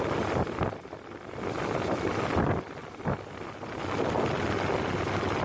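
Nissan 3.3-litre V6 idling rough and unevenly, up close in the engine bay. The roughness is a random misfire in cylinder 2.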